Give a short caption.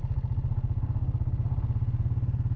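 An engine running steadily at idle, a fast, even low throb.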